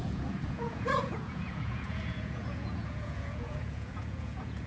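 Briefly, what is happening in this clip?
Chickens clucking.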